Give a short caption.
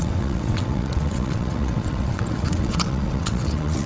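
A shichon dog nibbling at a lentil chip held out by hand, its teeth crunching the crisp chip in faint, irregular crunches and clicks.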